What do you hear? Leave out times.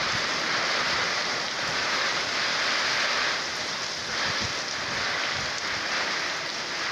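Heavy squall-line downpour.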